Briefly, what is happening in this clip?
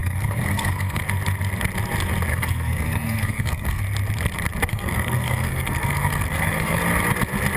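Suzuki SV650's V-twin engine at race pace, heard from on the bike.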